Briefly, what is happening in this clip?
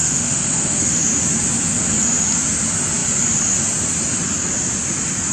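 Steady outdoor background noise: a low, even rumble with a constant high-pitched drone above it, and no distinct animal calls or knocks.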